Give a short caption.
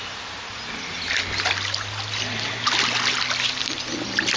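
Water splashing and sloshing as a hooked channel catfish thrashes at the surface and is scooped into a landing net.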